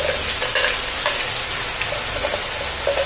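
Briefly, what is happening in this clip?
Ground chili spice paste sizzling in hot oil in a wok, with many scattered spitting pops.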